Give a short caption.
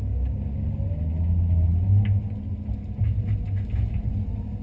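Daewoo Solar 130-V excavator's diesel engine running steadily under load, heard from inside the cab as the hydraulics work the bucket through soil, its pitch rising and falling now and then. A few knocks from the bucket and boom.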